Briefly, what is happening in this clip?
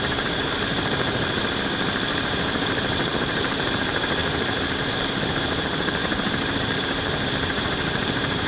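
A hovering camera drone's propellers and motors: a steady whine at an unchanging pitch over an even rushing noise.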